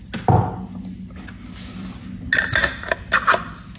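A single thump about half a second in, then a quick run of clicks and scrapes near the end as a metal screw-top lid is fitted and twisted onto a glass jar.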